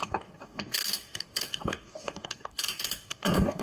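Velocette LE engine's starter mechanism turned by hand: its ratchet clicks and rasps, louder about a second in and again near three seconds, with a dull knock near the end.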